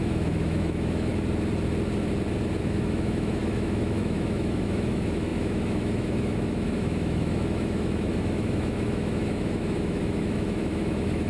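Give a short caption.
A Van's RV-6A single-engine light airplane in flight, its piston engine and propeller droning steadily.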